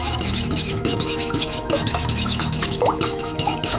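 Fork whisking raw eggs in a bowl: a fast, even run of light clinks and scrapes of the fork against the bowl.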